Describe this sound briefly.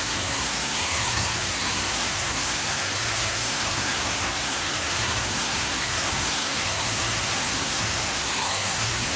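Artificial sheet-wave surf machine: a thin sheet of water pumped at speed across the padded ride surface, making a loud, steady rushing hiss.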